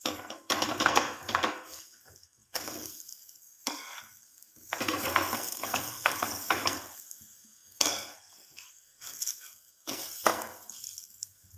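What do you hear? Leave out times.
Ghee sizzling on a hot tawa under a makki (corn-flour) roti as it is spread on with a spoon. The spoon scrapes and clinks against the roti and pan in repeated strokes, with a steady high sizzle between them.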